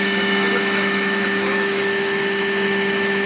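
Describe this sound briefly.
Steady machinery drone and whine inside an MV-22 Osprey's cabin: several constant tones over an even hum.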